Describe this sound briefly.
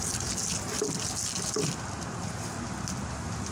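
Stone roller (batta) worked over raw beef mince on a flat grinding stone (sil): wet scraping and squishing strokes.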